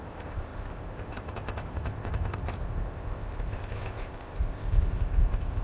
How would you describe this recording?
wind play in the brokem hut in the wood